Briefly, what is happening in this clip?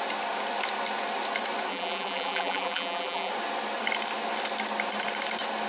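Hand tools and small metal parts being handled during a repair: scattered light clicks and taps over a steady hum.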